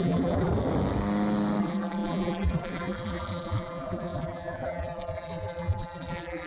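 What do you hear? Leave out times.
Desert Aircraft DA-60 single-cylinder two-stroke petrol engine of a large radio-controlled Extra 300 aerobatic plane, running under throttle with its pitch rising and falling as the plane flies past. Wind buffets the microphone.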